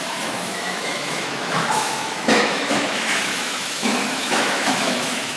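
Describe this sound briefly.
A semi-automatic PET bottle blowing machine for 20 L bottles running.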